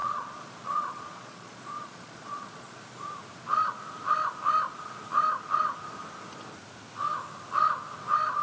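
A crow cawing over and over: about fifteen short calls on the same pitch, in loose runs, with a faint steady tone behind them.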